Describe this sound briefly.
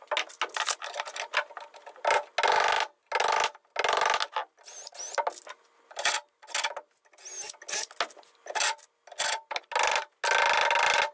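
Cordless drill boring and driving screws into wood, in many short bursts with silent gaps between them.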